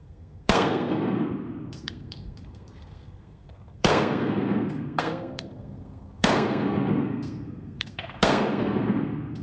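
Four single pistol shots from a Walther PDP, spaced two to three seconds apart, each with a long echo off the walls of an indoor range. Small clicks fall between the shots.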